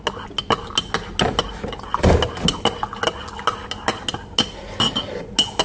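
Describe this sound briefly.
Glassware and dishes clinking and knocking.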